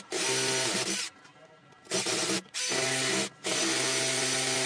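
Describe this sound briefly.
Cordless drill boring into a concrete wall.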